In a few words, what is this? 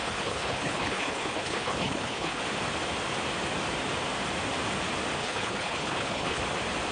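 rain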